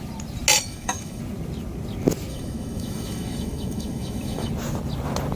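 Two loud, sharp clicks about a second and a half apart, the first followed closely by a softer one, over a faint steady background hum.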